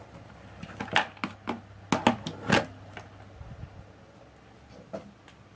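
A quick run of about seven sharp clicks and knocks, then one softer click about two seconds later.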